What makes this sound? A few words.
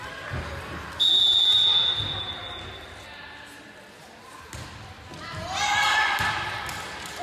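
referee whistle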